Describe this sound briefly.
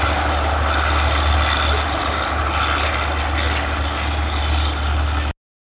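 Passenger train pulling away along the tracks: a steady low rumble with rolling rail noise, slowly fading.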